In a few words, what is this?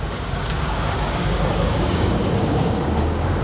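background noise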